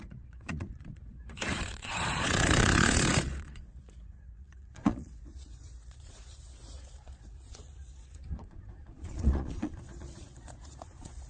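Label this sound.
impact wrench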